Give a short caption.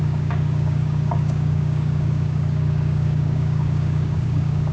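Steady low mechanical hum of a motorized display turntable turning, with a few faint ticks.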